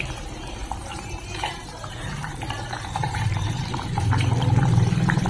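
Liquid bubbling in a cooking pot on the stove, with a few faint clicks early on; the low bubbling grows louder from about halfway through.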